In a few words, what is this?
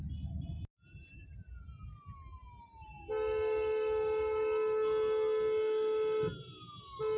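siren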